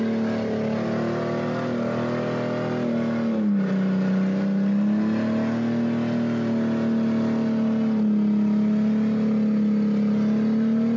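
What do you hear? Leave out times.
Off-road 4x4's engine held at high revs under load.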